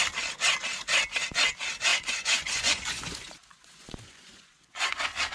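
Bow saw cutting through a branch in quick back-and-forth strokes, about three a second. It stops about three seconds in and starts again about a second later.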